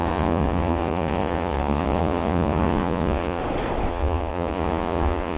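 Steady wind rumbling and buffeting on the microphone.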